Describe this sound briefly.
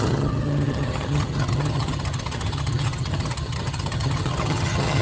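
Drag-race Mustang's V8 run hard on a hub dyno.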